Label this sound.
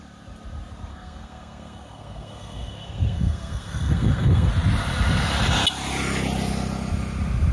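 motorcycle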